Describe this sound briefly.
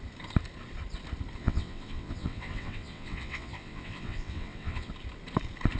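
Mountain bike rattling and clattering as it rolls over a bumpy dirt trail: irregular knocks and clunks from the frame and parts over a low rumble.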